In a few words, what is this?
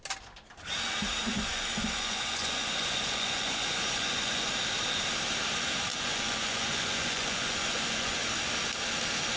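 forge blower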